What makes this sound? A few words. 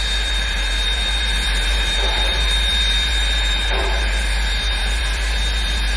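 electrical hum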